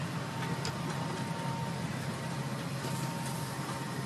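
Steady low hum of a parked Airbus A330's cabin air system, with a few faint clicks.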